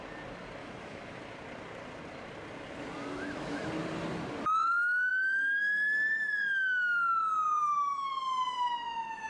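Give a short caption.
Emergency vehicle siren over street traffic.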